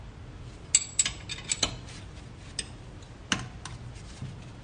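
Metal wrench clinking on a brake line fitting as the nut is tightened into the master cylinder: irregular sharp metallic clicks and clinks, about eight of them, bunched in the first half with a louder one past the middle.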